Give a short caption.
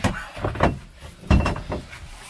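Scattered knocks and clatter of fishing gear being handled on a small boat.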